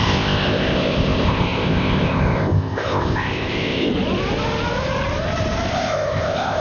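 Brushless motors and propellers of an iFlight Nazgul5 V2 5-inch FPV quadcopter whining, the pitch rising and falling with throttle over a rough rush of air. About three seconds in, the whine drops away for a moment, as on a throttle cut, then climbs back.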